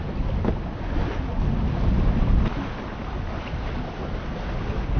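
Wind buffeting the microphone over the steady wash of waves along a sailboat's hull as it sails through a moderate sea.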